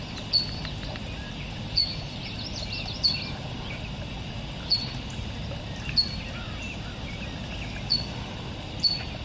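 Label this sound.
red-winged blackbird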